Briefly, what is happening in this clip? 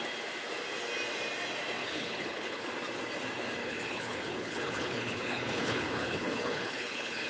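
Double-stack intermodal freight train's container well cars rolling past.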